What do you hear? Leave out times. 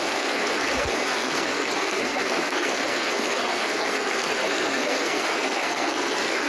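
A brook flowing steadily: an even, unbroken rush and babble of running water.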